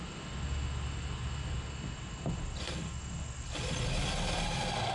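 Cordless drill running as it is driven into a canoe's wooden thwart, starting about three-quarters of the way in as a steady whine. Two light knocks come shortly before it.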